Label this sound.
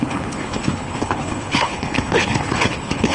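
horse hooves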